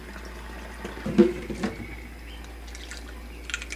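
Colostrum mixed with warm water being poured from a small cup into a plastic calf-feeding bottle, trickling and dripping quietly, with a brief louder sound about a second in.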